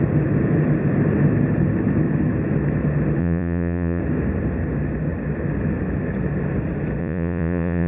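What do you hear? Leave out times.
Car driving at motorway speed: steady road and engine noise.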